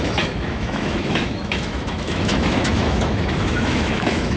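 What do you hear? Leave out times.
Freight train boxcars rolling past close by: a steady loud rumble with the clickety-clack of steel wheels clattering over the rails.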